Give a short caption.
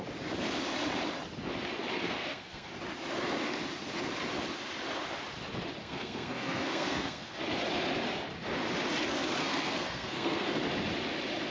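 Wind rushing over the microphone of a POV camera and edges scraping across packed snow on a run down the slope.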